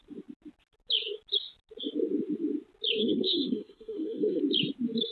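Pigeons cooing in repeated, rolling phrases, with short high chirps of small birds coming in pairs three times.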